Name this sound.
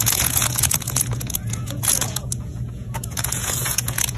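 rustling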